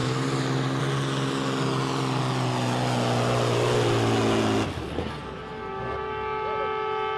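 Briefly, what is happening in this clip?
A modified International Harvester pulling tractor's diesel engine running flat out under heavy load as it drags a weight-transfer sled.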